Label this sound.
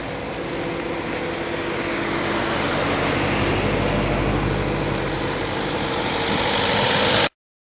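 car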